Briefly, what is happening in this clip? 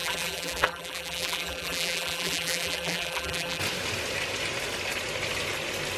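Pieces of kawarma beef sizzling as they fry in oil in a non-stick frying pan, a steady hiss throughout. A few sharp knocks and scrapes of a spatula against the pan and cutting board come through it as more meat is pushed in and stirred.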